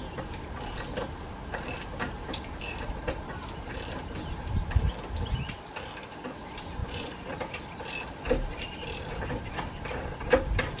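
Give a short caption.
Irregular metal clicks and clanks from hands working a motorcycle turntable set under the bike.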